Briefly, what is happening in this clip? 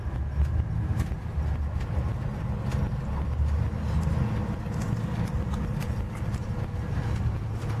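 A Gen III Hemi V8 in a 1928 Dodge rat rod cruising steadily at highway speed, heard from inside the cab as a continuous low drone mixed with road and wind noise.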